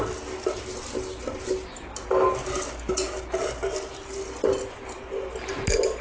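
Soaked rice poured from a steel container into an aluminium pressure cooker: the container's rim clinks and knocks against the cooker several times, each knock ringing briefly, while the wet grains slide in.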